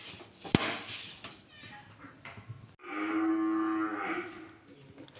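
One sharp knock about half a second in, then past the middle a single long, steady, low-pitched call lasting about a second and a half.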